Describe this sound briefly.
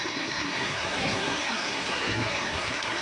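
Floodwater running steadily along a flooded street, an even rush of water.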